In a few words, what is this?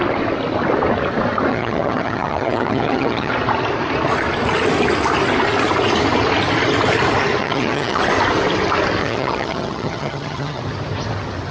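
stream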